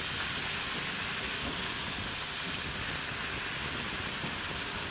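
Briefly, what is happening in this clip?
Road train's many trailer tyres rolling past on a gravel road, a steady loud rush of tyres on gravel with occasional knocks from the trailers loaded with steel rails.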